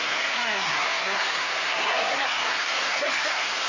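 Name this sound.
audience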